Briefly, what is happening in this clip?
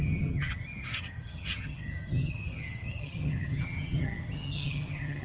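Several birds chirping and calling, many short overlapping notes that slide down in pitch.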